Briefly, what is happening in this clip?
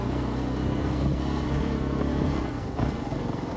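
Hero Xpulse 200's single-cylinder four-stroke engine running while ridden off-road, its pitch stepping up and down with the throttle.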